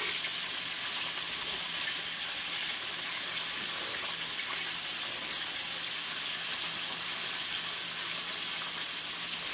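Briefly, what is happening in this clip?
Fish frying in oil in a skillet: a steady sizzle, with a faint click of metal tongs a couple of times.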